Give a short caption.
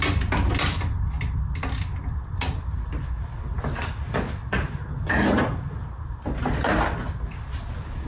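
Hand tools and metal fittings clicking and clinking as a turbocharger is fitted to the engine's exhaust manifold.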